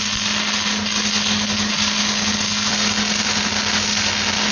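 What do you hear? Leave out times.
Wire-feed welder's arc crackling and sizzling as beads are laid welding a truss onto a steel rear-axle tube.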